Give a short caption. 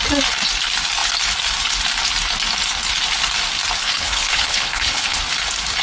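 Crab cakes shallow-frying in hot oil in a cast-iron skillet: a steady sizzle full of small crackles and spits.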